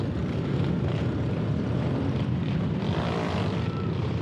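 Engines of a group of dirt bikes and small motorcycles riding past together, a loud, steady drone of many engines at once.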